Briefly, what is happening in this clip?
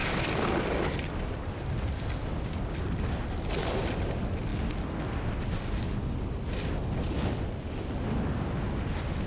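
Wind buffeting the microphone of a camera carried by a downhill skier: a steady loud low rumble.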